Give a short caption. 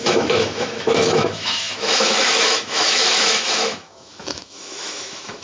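A replacement drum (bowl) for a Simpson clothes dryer being lowered into the empty cabinet and fitted.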